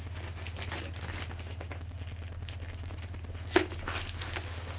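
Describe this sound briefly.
Mail package being opened by hand: scattered rustling, crinkling and tearing of the packaging, with a few sharper clicks, over a steady low electrical hum.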